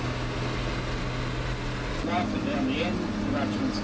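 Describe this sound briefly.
Hino four-wheel-drive coach's engine running steadily on a dirt road, heard from inside the vehicle as a low hum.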